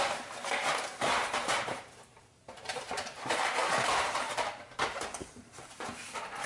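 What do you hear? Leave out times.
Kitchen pots and dishes being handled, with scattered clatters and knocks.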